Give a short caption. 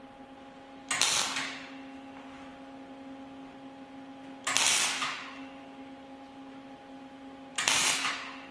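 Welding machine humming steadily.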